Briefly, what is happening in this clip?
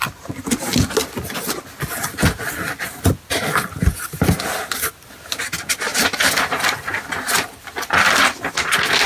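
Box cutter slicing along the taped seams of a cardboard shipping box, in short irregular scraping strokes with sharp clicks and knocks.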